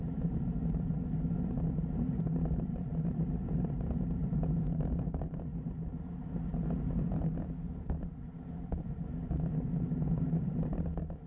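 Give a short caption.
Steady rush of wind and road rumble on the microphone of a camera riding on a moving bicycle, with a few brief rattles along the way.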